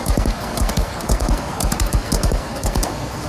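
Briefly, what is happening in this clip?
A horse galloping, its hoofbeats falling in an even, repeating rhythm of grouped strikes, over a steady hiss of rain.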